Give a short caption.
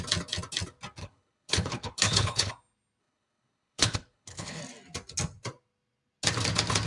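1960s Brother Charger 11 manual portable typewriter being typed on fast, the typebars clattering against the platen in bursts with short pauses.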